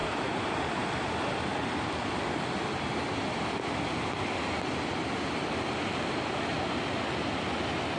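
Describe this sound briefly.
Waterfall pouring down a rock cliff into its plunge pool: a steady, unbroken rush of falling water. The falls are running full a day after a typhoon's rain.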